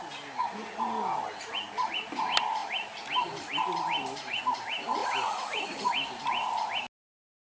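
Birds calling in the bush: a steady run of short rising chirps, about two to three a second, over a repeating lower note, cutting off suddenly about six and a half seconds in.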